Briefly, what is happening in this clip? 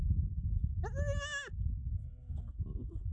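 Newborn goat kid bleating.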